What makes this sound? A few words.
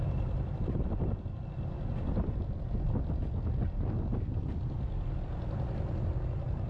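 outboard motor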